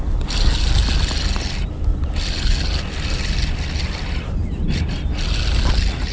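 Spinning reel being cranked to retrieve a lure: the mechanical whir of handle and rotor with line scraping, over a steady low rumble.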